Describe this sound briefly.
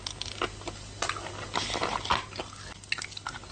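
Blue Uzbek edible clay being bitten and chewed close to the microphone.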